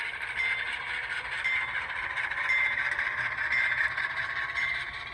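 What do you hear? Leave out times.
Sound decoder of an N scale Rapido BC Rail GE C40-8M model locomotive, through its small speaker.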